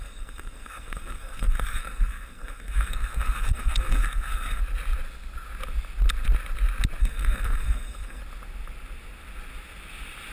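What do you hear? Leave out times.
Wind buffeting the camera microphone during a paraglider's running launch and takeoff on snow.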